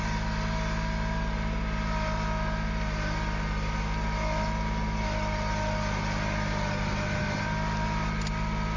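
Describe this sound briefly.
Cub Cadet 1512 garden tractor's engine running steadily under load as it skids a chained log along a forest trail, with a steady whine over the engine note.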